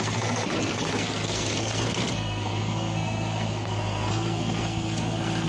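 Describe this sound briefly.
Diesel engines of a JCB 3DX backhoe loader and a Swaraj 744 FE tractor running steadily.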